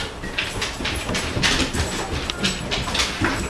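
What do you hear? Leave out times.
Excited basset hound moving about on a wooden floor: irregular claw clicks and scuffles mixed with small whines, the dog eager to go out for a walk.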